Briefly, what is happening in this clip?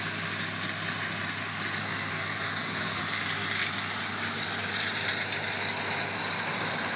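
John Deere 7710 tractor's six-cylinder diesel engine running steadily under load, with the rush of a front cultivator and rear seedbed combination working through dry soil.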